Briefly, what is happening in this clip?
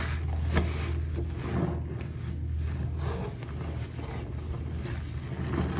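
Soaked sponge squeezed and kneaded by rubber-gloved hands in a plastic basin of foamy detergent-and-bleach water: repeated wet squelching, sloshing and dripping, over a steady low hum.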